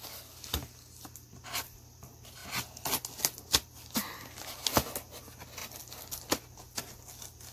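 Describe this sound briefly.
Scissors cutting open the taped seams of a sealed cardboard box, with irregular clicks, scrapes and tape tearing, fairly quiet.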